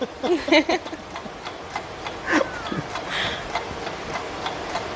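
A brief fragment of speech under a second in, then low, even background noise with a few faint clicks.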